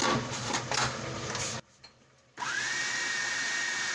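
A food processor's plastic lid clicking into place, then after a short gap the motor spins up and runs at a steady high whine, chopping a chicken, bread and milk mixture.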